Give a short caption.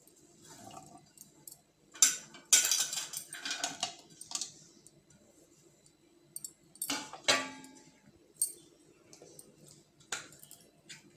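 Chopped fruit and vegetable pieces dropped from a plate into a stainless-steel mixer-grinder jar.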